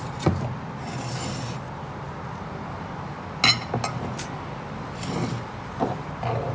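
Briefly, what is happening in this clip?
Glass kitchenware being handled and set down on a wooden countertop: a clip-top glass jar, a glass bowl and glass food-storage containers clink and knock against each other and the wood.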